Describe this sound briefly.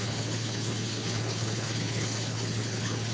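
Light propeller aircraft's engine and propeller running steadily in flight, heard from inside the cabin as an even drone with a constant low hum.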